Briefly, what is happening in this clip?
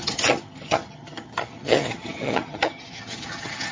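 Making cup noodles: packaging and cup handled with crinkling and clicking.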